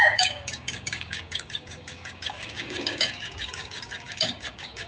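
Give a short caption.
A metal spoon beating eggs in a ceramic bowl: rapid clicking and scraping against the bowl.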